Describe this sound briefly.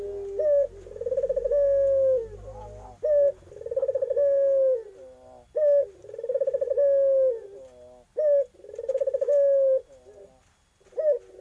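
Young puter Irak, a domestic barbary dove, cooing over and over.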